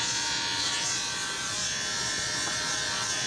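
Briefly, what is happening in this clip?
Electric hair clippers running steadily, with a changing hiss over the motor's hum as they cut hair.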